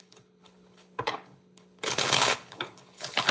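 Tarot cards being shuffled and handled: a few short rustling bursts, the longest about two seconds in, over a faint steady hum.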